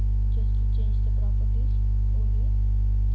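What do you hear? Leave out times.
Steady electrical mains hum, a low buzz with its overtones, carried on the recording.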